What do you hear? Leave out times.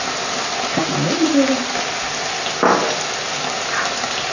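Mixed beef-and-pork mince frying in a pan with a steady sizzle.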